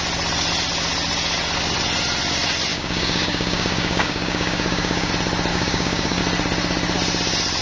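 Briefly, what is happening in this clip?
Small stationary diesel engine running steadily, driving a circular saw bench.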